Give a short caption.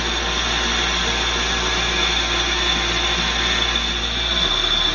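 Metal lathe turning an aluminium rod, its tool cutting steadily: an even machining hiss with a steady high whine.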